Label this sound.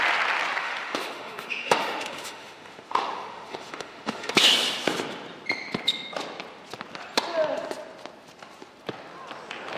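applause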